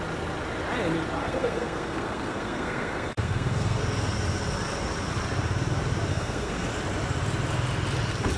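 Street traffic noise with a motor vehicle engine running. About a third of the way through there is a sudden break, after which a steady low engine hum is louder.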